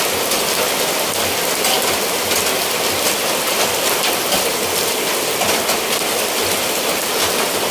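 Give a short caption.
Steady rain falling on clay roof tiles and dripping from the eaves: an even hiss with scattered sharp drop hits throughout.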